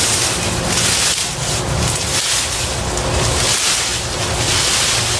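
A large, leafy cut rose limb rustling and scraping as it is dragged out from under the bush, the rustle swelling and fading several times.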